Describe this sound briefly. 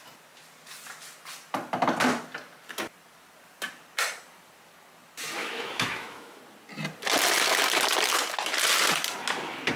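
Kitchen food-prep sounds of utensils on a board and dish.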